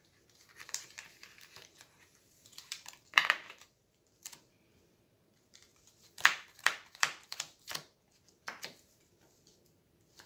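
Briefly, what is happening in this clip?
Hero Realms playing cards handled, gathered and shuffled on a tabletop: papery rustles and slides.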